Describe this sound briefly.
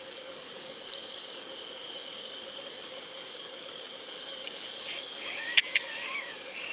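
Sound picked up underwater by a fishing camera on the line: a steady two-note hum over a water hiss.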